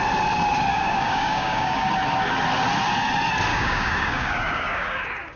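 Eren's Titan (the Attack Titan) roaring: one long, loud roar that fades out about five seconds in.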